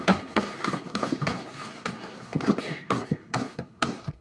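Quick, uneven series of taps and pats, about three or four a second, as a cat bats fast with its front paws at something in front of it.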